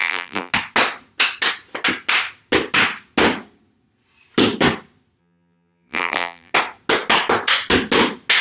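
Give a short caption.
Stepping routine performed at full speed.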